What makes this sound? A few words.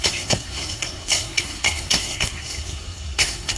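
tool knocking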